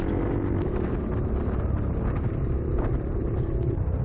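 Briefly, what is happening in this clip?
Kawasaki Dominar 400's single-cylinder engine through an aftermarket muffler, running under way with a deep, bassy exhaust note.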